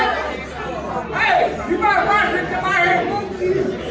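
Indistinct chatter and talk from a seated audience, several voices overlapping with no clear words.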